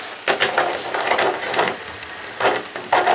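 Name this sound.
hand tool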